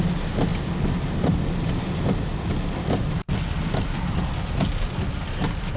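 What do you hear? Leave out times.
Heavy rain pouring on a car's roof and windshield, heard from inside the cabin: a steady, loud wash with a low rumble underneath. The sound cuts out for an instant a few times.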